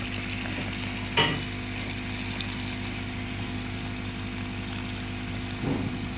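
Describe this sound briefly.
Generator set engine running steadily while loaded by a submersible pump, with water gushing from the pump's outlet pipe.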